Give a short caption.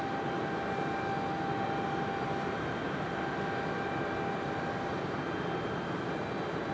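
Aircraft jet turbine running steadily: a constant whine over an even rushing hiss, with no change in pitch or level.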